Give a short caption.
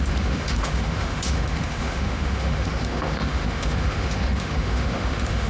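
Wood fire crackling faintly under a steaming pot of soup.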